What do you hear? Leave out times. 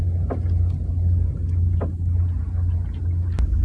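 Steady low wind rumble on the microphone aboard a sailboat, with a few faint clicks.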